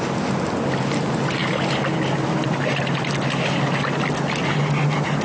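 Retrievers digging in a muddy puddle: irregular wet scrabbling and splashing of paws in mud and water, over a faint steady low hum.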